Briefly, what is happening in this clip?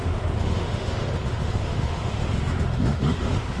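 Stark Varg electric dirt bike being ridden off-road, giving a steady, loud rumble of drive and ground noise with wind on the microphone.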